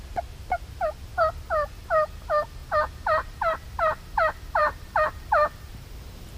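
A run of about fifteen turkey yelps, roughly three a second, each note dropping in pitch. The series grows louder over the first few yelps and stops about five and a half seconds in.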